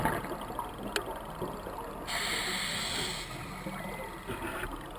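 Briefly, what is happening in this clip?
Scuba diver breathing through a regulator, heard through a GoPro's underwater housing.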